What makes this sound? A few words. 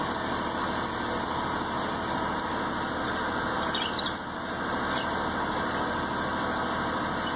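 machine hum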